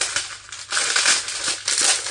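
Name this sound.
plastic bag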